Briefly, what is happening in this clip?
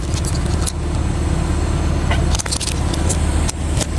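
Plastic cracking and snapping under a slowly rolling car tyre on asphalt.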